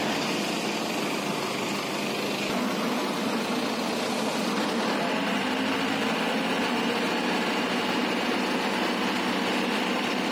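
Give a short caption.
An engine running steadily at an even pitch, with its tone changing abruptly a few times.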